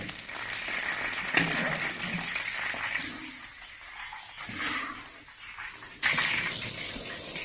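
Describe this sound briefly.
Eggplant strips frying in a wok of hot oil, a steady sizzle broken by scrapes and clicks of a wire strainer against the wok as the strips are lifted out.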